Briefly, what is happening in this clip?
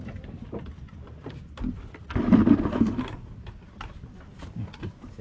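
Goat hooves tapping and shuffling on a slatted wooden pen floor as a kid moves under its mother to suckle, a run of quick irregular knocks.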